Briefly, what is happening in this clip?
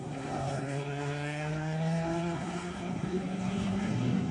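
Two-stroke 125 cc underbone race motorcycle engine at high revs, its pitch falling and climbing again several times as it goes round the track.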